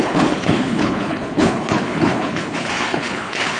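Fireworks going off: a rapid, irregular run of pops and bangs over a steady crackling rumble, with the two loudest bangs about one and a half and two seconds in.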